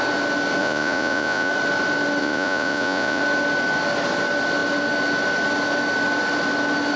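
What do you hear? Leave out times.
Metro train standing at the platform with its on-board equipment running: a steady hum with a low tone and a higher whine held throughout.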